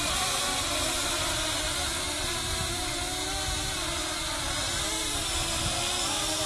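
A 7-inch FPV quadcopter's brushless motors and propellers running with a steady buzzing whine, its pitch wavering slightly as the throttle shifts, while it skims along on its wheeled landing gear.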